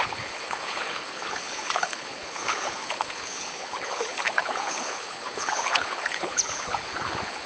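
Shallow lake water lapping gently, with scattered small clicks and trickles over a steady high-pitched hum.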